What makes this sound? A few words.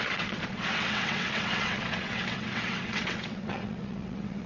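cooking pot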